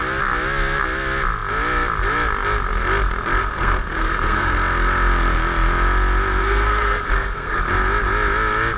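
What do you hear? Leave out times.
Twin-engine dirt kart's engines heard from on board, revving up along the straights and dropping off into the corners again and again.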